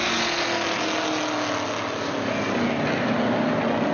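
A pack of street stock race cars running together around a short oval track, their engines droning, with the engine pitch sliding downward as the cars pull away.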